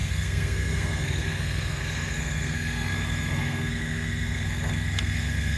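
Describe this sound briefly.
Radio-controlled Cat excavator running with a steady low mechanical hum and a thin high whine as it works its boom and bucket.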